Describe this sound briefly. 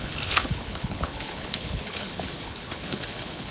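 African elephants feeding in long grass: scattered rustles and snaps as trunks pull and tear the grass, with birds calling faintly in the background.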